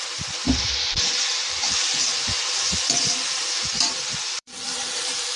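Chopped mustard flowers and green garlic sizzling steadily in oil in a kadhai, just after two spoonfuls of water were added, with a few dull knocks.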